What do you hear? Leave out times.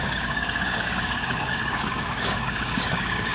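Steady high-pitched insect drone, with a few sharp clicks and rustles from boots and hands in dry grass.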